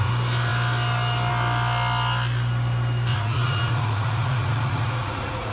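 Cabinet table saw with a dado blade running, a steady low hum that eases off a little near the end.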